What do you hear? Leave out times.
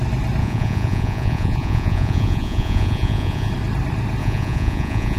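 John Deere 5036D tractor's three-cylinder diesel engine running steadily at idle.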